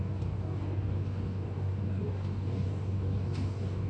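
Steady low hum of room noise, with a couple of faint clicks.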